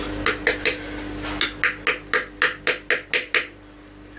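Plastic measuring spoon tapped repeatedly to knock cornflour out into a bowl of meringue: three light clicks, then after a short pause about nine quicker ones, about four a second.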